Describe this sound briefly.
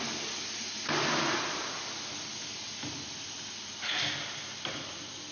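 A tyre changer's wheel being released and lifted off: a steady hiss that slowly fades, with scattered metal clunks and knocks.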